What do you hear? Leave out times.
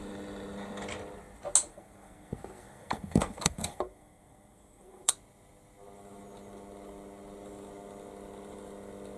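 OO gauge Oxford Rail GER N7 tank locomotive model running, its small electric motor whirring with rapid clicking from the wheels on the track. A few sharp clicks come early.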